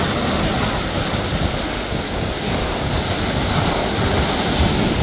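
Sea waves breaking and washing over rocks on the shore: a steady rush of surf with a low rumble underneath.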